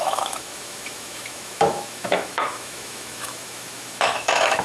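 A brief pour of molasses syrup through a plastic funnel into a glass mason jar, then sharp clinks and knocks of glass jars and a ladle. A few come singly, then a quick cluster near the end as the filled jar is set down among the others.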